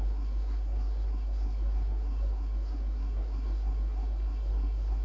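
Steady electrical mains hum: a constant low drone with a stack of higher overtones, and a few faint ticks.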